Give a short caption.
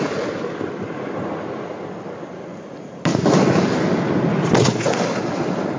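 Fireworks display heard from the firing site.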